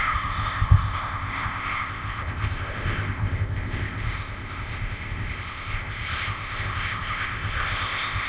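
Snowboard sliding through snow: a steady hiss of the board on the snow, with wind rumbling on the microphone. The hiss swells near the end.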